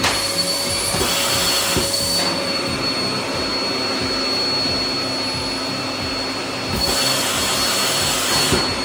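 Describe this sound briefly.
Household vacuum cleaner running steadily with a high-pitched whine.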